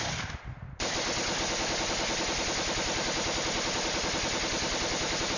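Semi-automatic rifle bump-fired from the hip: a short rapid burst, a brief break about half a second in, then a long unbroken string of rapid shots at near full-auto speed.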